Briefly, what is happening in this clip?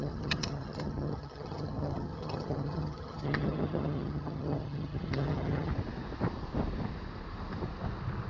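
Wind buffeting an action camera's microphone, with tyre and road noise from a mountain bike being ridden, growing steadily louder as the ride goes on.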